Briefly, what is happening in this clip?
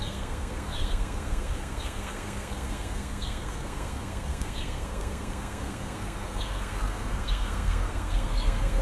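Outdoor morning ambience of small birds chirping, short high chirps repeating irregularly throughout, over a steady low rumble of wind on the microphone.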